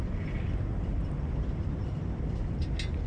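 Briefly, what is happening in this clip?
A cat eating from a stainless steel tray.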